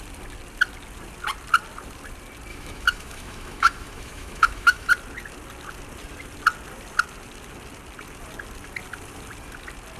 equipment used: M-Audio MicroTrack II
Squeaky escalator in Peel Metro near the Rue Metcalfe exit